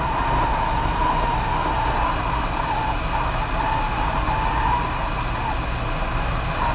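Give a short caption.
Hot-air rework station blowing steadily on the PS5 motherboard's HDMI port to melt its solder for removal: an even rushing of air over a low hum.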